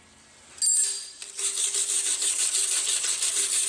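Hand-held stainless steel wire brush scrubbing an aluminum plate in quick back-and-forth strokes, a dry scratching rasp that starts about a second in after a short pause. It is the wire brush clearing the oxide layer off the aluminum before TIG welding.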